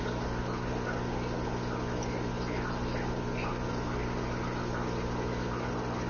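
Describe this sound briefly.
Steady hum of running aquarium equipment, with faint bubbling water and scattered small pops.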